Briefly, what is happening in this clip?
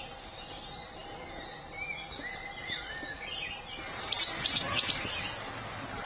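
Birds calling in forest: scattered whistled notes.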